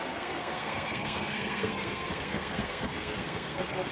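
A four-wheeled Class 143 Pacer diesel multiple unit runs past close by. Its diesel engine is running, and its wheels click irregularly over the rail joints.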